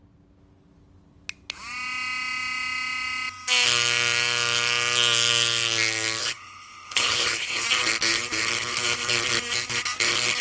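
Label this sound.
rotary tool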